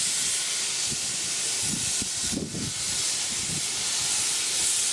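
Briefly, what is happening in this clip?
Small industrial steam tank locomotive moving off with its cylinder drain cocks open, steam hissing loudly, with a few low thumps among the hiss.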